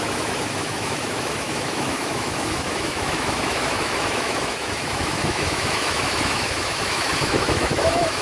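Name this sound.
rain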